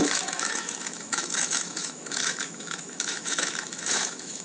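Butter paper crinkling and rustling in short, irregular bursts as it is handled and pulled up out of a mug.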